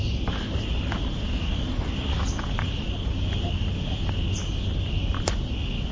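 Crickets trilling, a faint steady high-pitched drone with a few faint clicks. Near the end a low engine rumble of an approaching light truck comes in.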